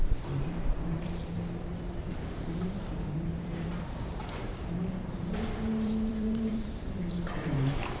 Buzludzha, Bulgaria, inside hall - Buzludzha, Bulgaria, large hall 5 humming
Stephan A. Shtereff is humming some tunes worker's songs, next to the wall, the microphones again on the other side of the hall, the acoustics is still working very well...
Стара Загора, Бългaрия, 16 July 2019